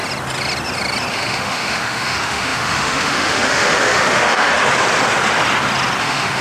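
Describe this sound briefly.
Outdoor ambience.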